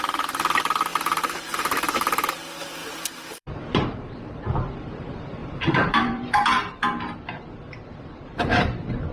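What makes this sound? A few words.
ratchet wrench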